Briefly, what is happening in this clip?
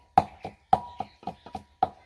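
Garlic and ginger being pounded with a pestle in a mortar.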